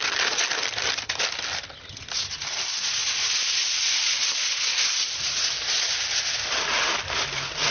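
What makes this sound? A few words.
paper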